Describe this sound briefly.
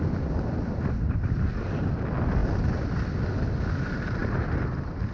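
Wind buffeting a GoPro action camera's microphone during a downhill run on a groomed ski slope, a steady low rumble.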